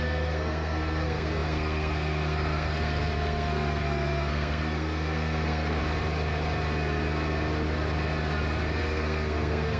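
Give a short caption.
John Deere 1025R compact tractor's three-cylinder diesel engine running steadily.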